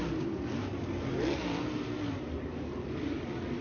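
Several dirt late model race cars' V8 engines running hard around a dirt oval, their pitches wavering and overlapping. One car passes close by, loudest about one and a half seconds in.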